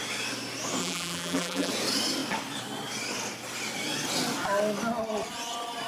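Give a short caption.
Radio-controlled monster trucks racing on a concrete floor, their motors and tyres running under people talking in the background, with a few knocks.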